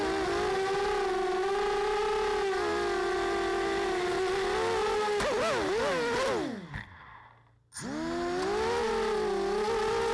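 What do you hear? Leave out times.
Electric motors of a small FPV model aircraft whining, heard from the onboard camera, the pitch wavering up and down with the throttle.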